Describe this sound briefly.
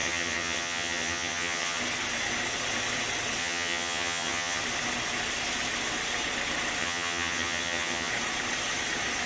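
Band sawmill running, a steady mechanical noise that holds the same pitch and level throughout.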